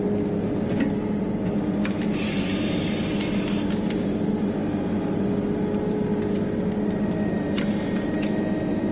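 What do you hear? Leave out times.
ASV RT-50 compact track loader's diesel engine running steadily, heard close up, with scattered cracks and snaps of branches from the brush load it is carrying.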